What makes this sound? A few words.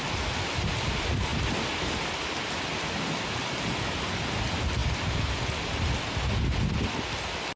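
rain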